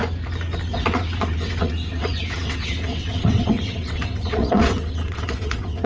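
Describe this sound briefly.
Birds chirping.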